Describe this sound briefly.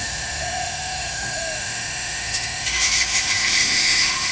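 Dremel rotary tool running with a steady high whine.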